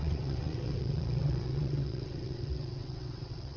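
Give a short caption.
Outdoor ambience.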